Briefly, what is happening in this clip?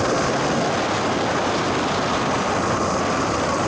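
A vehicle driving along a gravel road: steady engine and road noise, with tyres rolling over loose gravel.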